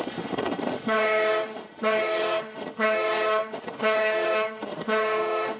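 A warship's horn sounding five short blasts about a second apart, each one steady low tone: the international danger signal warning of a risk of collision. Wind rushes on the microphone before and between the blasts.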